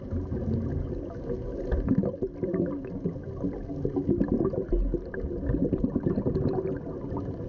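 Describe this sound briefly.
Underwater sound picked up by a diving camera: a steady low rush of water full of fine bubbling crackle.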